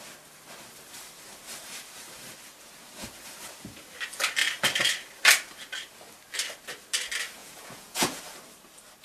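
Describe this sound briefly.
Rustling and handling noise of a caving oversuit and rubber boots being pulled on, with scattered knocks and clicks from the gear.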